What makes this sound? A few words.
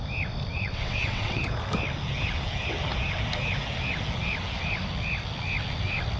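animal call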